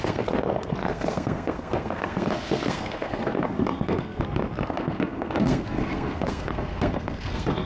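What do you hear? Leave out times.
Fireworks display: a continuous barrage of rocket and aerial-shell bangs and crackling.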